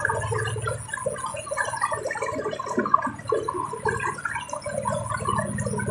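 Water sloshing and gurgling in a dense, irregular patter, over a low hum and a faint steady high whine.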